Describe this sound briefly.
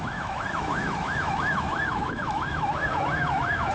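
Emergency vehicle sirens in traffic.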